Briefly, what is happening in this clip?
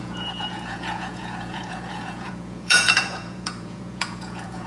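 Metal spoon stirring liquid agar jelly in ceramic plates, clinking sharply against a plate a few times.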